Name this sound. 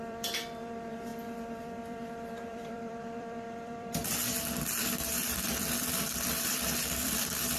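welding arc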